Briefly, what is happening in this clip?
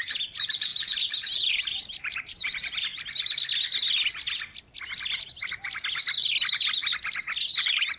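A busy chorus of many small songbirds calling at once, a 'burung ribut' bird-lure mix of chirps, fast trills and repeated falling whistles with no pause. Such noisy mixed-bird tracks are played to draw wild birds in for trapping.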